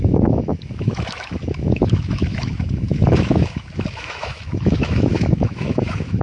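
Bare feet splashing and sloshing through shallow muddy water in uneven steps, with wind noise on the microphone.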